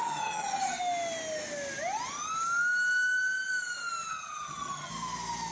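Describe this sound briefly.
Fire engine siren wailing.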